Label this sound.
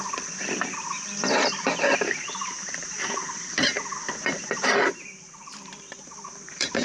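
knife chopping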